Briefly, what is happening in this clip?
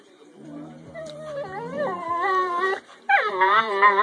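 Two huskies play-fighting, with growls and long, wavering, whining howl-like calls that rise and fall in pitch.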